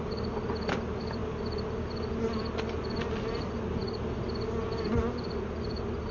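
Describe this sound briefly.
A swarm of honey bees buzzing steadily around an opened hive, with a few sharp clicks and knocks of the hive tool and wooden hive boxes being handled.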